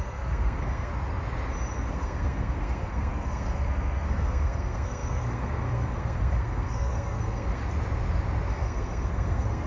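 Double-stack container well cars of a freight train rolling past on the rails: a steady rumble of steel wheels on track, with faint short high squeaks recurring about every second and a half.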